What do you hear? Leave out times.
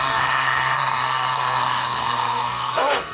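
Thunder Tiger Sledge Hammer S50 RC monster truck's small nitro engine revving in bursts.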